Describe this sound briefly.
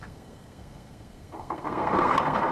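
Scrap circuit boards and tangled wires rustling and clattering as a heap is rummaged by hand to pull out an old computer motherboard.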